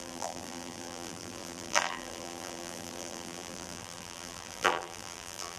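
Chicken sizzling in a frying pan on a gas stove, over a steady hum that stops about three and a half seconds in. Two sharp clatters of cookware ring out about three seconds apart.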